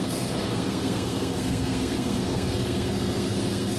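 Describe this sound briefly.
Van Dorn 250-ton plastic injection moulding machine running a production cycle with a steady mechanical hum.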